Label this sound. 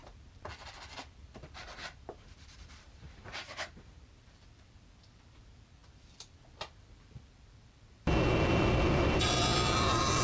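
cordless drill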